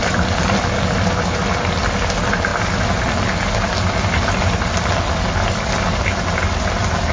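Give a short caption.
Radish braising liquid bubbling at a boil in a pan.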